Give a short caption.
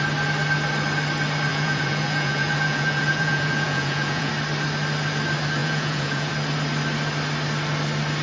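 Okuma MU-500 five-axis machining center turning a metal part, the workpiece spinning on its tilted rotary table against a fixed turning tool.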